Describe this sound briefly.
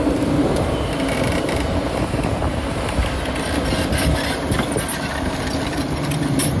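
Kato HD1023 tracked excavator's diesel engine running under load with its hydraulics working as it lifts a bundle of whole stick sugar cane onto a trailer, with a few knocks along the way.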